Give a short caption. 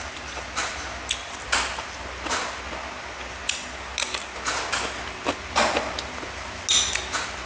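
Metal spoon clinking and scraping against a ceramic bowl of fried rice, with close-up chewing and mouth sounds between spoonfuls.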